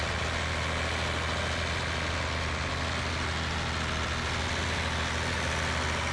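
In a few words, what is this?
tractor engine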